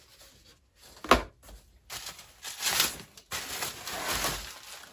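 Items being handled in a cardboard box: one sharp knock about a second in, then a few seconds of rustling and crinkling as cloth and plastic parts are moved around.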